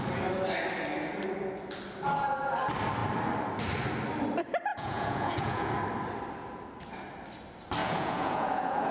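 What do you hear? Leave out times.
A basketball bouncing and thudding on an indoor court floor, irregular thumps throughout, with people's voices talking and calling out over them.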